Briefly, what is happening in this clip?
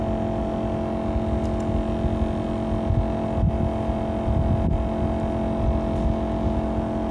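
A steady electrical hum made of several held tones, with irregular low thumps and knocks running under it.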